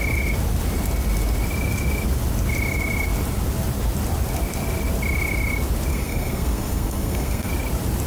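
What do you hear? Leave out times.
Night camping ambience.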